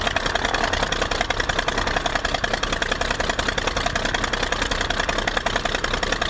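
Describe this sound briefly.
Verner 3V three-cylinder radial engine on a Legal Eagle XL ultralight running steadily at low power, its propeller turning, while the plane taxis.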